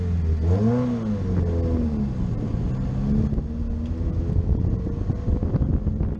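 Car engine heard from a camera mounted on the outside of the car: the engine note rises sharply about half a second in, then falls away and fades over the next few seconds, with wind buffeting the microphone toward the end.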